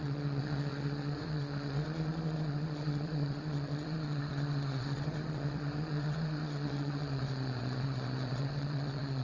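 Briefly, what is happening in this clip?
Blade mQX quadcopter's four electric motors and propellers whirring steadily, heard up close from a camera mounted on the frame.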